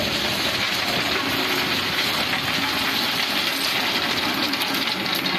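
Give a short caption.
Massey Ferguson tractor's diesel engine running as it hauls a blue hopper wagon on rail wheels along the track, steel wheels rumbling and clicking on the rails. Loud and steady throughout.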